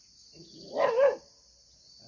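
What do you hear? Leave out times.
A dog barking in short runs.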